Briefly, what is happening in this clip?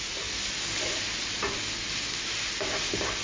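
Grated carrot and onion sizzling steadily in hot sunflower oil in a nonstick frying pan on high heat, stirred with a wooden spatula that gives a few light taps against the pan.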